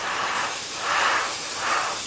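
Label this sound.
airbrush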